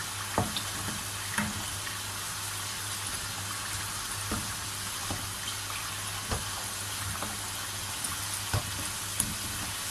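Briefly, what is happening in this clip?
Aloo samosas deep-frying in oil over medium-low heat: a steady sizzle, with scattered light clicks and knocks of the perforated steel skimmer against the pan as they are turned.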